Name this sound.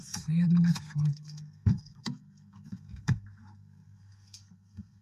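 car door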